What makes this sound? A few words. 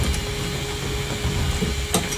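marble run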